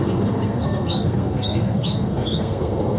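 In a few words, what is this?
bird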